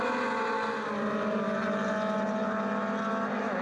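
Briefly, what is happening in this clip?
A pack of 1300 cc four-cylinder touring cars (Ladas, Zastava, Samara, Škoda Favorit) racing by, several engines at once revving up and down through gear changes.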